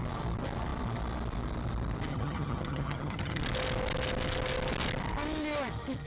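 Engine and road noise inside a moving car, picked up by a dashcam microphone. A steady tone sounds for about a second about two-thirds of the way through, and a voice starts near the end.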